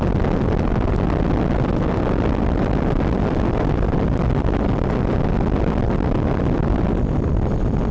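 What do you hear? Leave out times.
Steady rushing airflow noise over the onboard FPV camera microphone of a FunCub RC plane in flight.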